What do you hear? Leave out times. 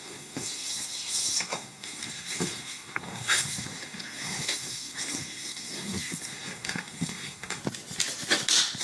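Rigid cardboard headphone box being handled and opened: scattered taps, scrapes and rustles of the box and its lid.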